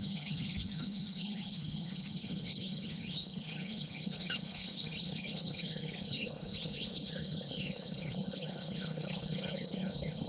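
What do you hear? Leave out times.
Steady high-pitched chorus of crickets and other insects, with faint scattered chirps and a low steady hum underneath.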